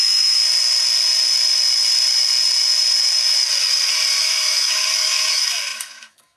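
Milling-machine spindle driving a drill bit into an aluminium cone: a steady high whine with the hiss of cutting, lower tones joining about three and a half seconds in, then stopping suddenly about six seconds in.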